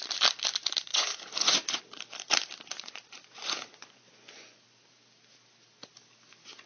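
Foil Pokémon trading card booster pack being torn open and crinkled, the wrapper crackling in a quick run of sharp bursts for about four seconds, then only a few faint clicks.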